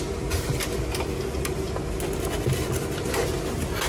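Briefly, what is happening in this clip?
Handling noise from a disassembled inkjet printer's plastic body and frame as it is lifted and tilted: a few light clicks.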